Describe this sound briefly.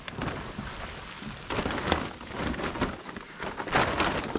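A string of knocks and thuds as OSB subfloor panels are dropped and tapped into place.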